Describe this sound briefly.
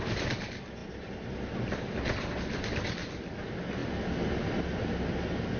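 Scania K280UB bus under way, heard from inside the cabin: its 9.3-litre five-cylinder Scania DC9 diesel running, its note rising and falling as the bus speeds up and slows, with body panels and fittings rattling throughout.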